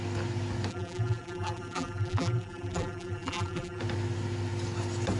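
Metal spoon stirring milk powder into warm milk in a non-stick pan, with scattered light clicks and scrapes of the spoon against the pan, over a steady low hum.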